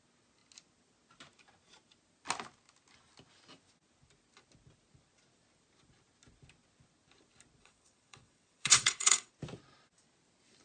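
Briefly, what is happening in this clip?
Scattered light clicks and taps of a small screwdriver, fingers and metal and plastic parts while an M.2 WiFi card is unscrewed and its antenna leads are unclipped.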